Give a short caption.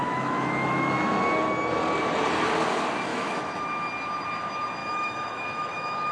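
Fire truck sirens: a siren wailing slowly up and down.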